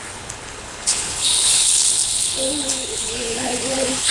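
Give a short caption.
Water jet from an oscillating lawn sprinkler hissing in repeated bursts as a wire fox terrier lunges and bites at it, with sharp splashing clicks between.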